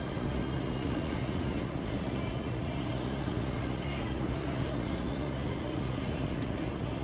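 Steady road and engine noise of a car driving.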